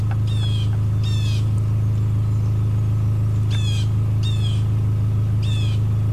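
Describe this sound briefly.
A steady low hum like an idling engine runs throughout.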